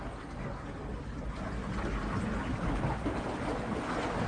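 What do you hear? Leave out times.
Ocean surf.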